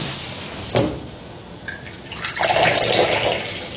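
Tea being poured from a small cast-iron teapot into a cup, a soft trickle lasting about a second and a half from a little past two seconds in. A soft knock about a second in.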